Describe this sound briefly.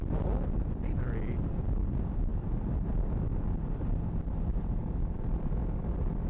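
Motorcycle at highway speed, its engine buried under heavy wind rush on the helmet microphone.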